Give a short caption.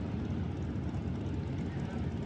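Yakovlev Yak-9 fighter's liquid-cooled V12 piston engine running as the plane taxis, with a steady propeller beat.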